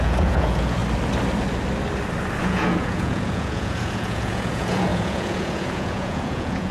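Volvo EC220E excavator's diesel engine running steadily under load, with a low rumble, as the machine lifts a bucket of clay and swings it over to the truck. The noise swells briefly a couple of times.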